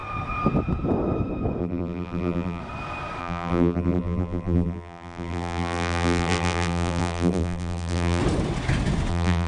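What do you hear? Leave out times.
An emergency vehicle's siren wails, its pitch slowly rising, falling and rising again, over a low traffic rumble.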